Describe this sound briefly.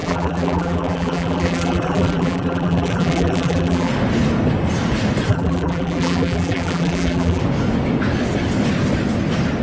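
Freight train of railway tank wagons rolling past at a level crossing: a steady rumble with a continual irregular clickety-clack of wheels striking rail joints.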